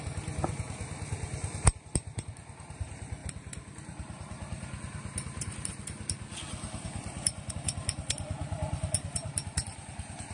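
An engine idling steadily nearby. A sharp knock comes about two seconds in, and light clicks and rattles follow in the second half.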